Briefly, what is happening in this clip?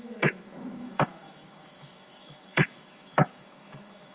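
Computer mouse button clicking: six sharp single clicks at uneven intervals.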